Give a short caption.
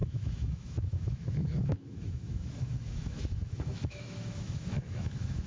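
A handheld microphone being handled and passed along. It gives a loud, low rumble with scattered knocks and clicks.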